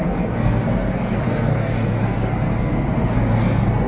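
Steady background hum and room noise with no distinct events.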